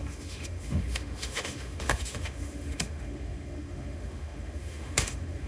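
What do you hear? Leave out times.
Paper message cards handled on a wooden table: scattered soft taps, slides and flicks as cards are drawn from the deck, flipped and laid on the pile. A steady low hum lies underneath.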